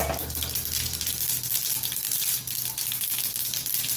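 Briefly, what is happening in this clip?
Mustard seeds, curry leaves and dried red chillies sizzling in hot coconut oil in a small pan, a South Indian tempering, with a steady crackle of many small pops.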